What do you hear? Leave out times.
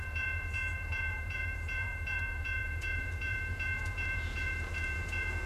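Diesel freight locomotive's multi-chime air horn sounding three blasts, long, short and long, over the steady low rumble of the approaching train.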